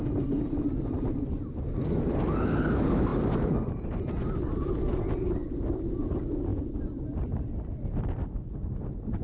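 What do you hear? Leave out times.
Wind buffeting the microphone of an onboard camera on a moving snowmobile-style roller coaster train, with the rumble of the ride running underneath.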